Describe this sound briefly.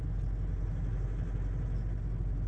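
John Deere excavator's diesel engine running steadily, with a strong low hum, heard from the operator's seat.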